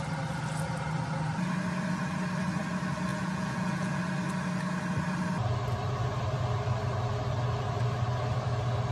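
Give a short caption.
Steady machine-like hum, most likely a kitchen appliance, changing abruptly in character a few times.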